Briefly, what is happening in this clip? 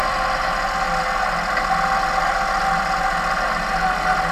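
Gehl 4640 skid steer's diesel engine running steadily under load while it pushes snow, heard from the operator's seat.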